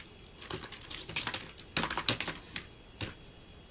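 Typing on a computer keyboard: two quick runs of keystrokes, then a couple of single key presses before it goes quiet.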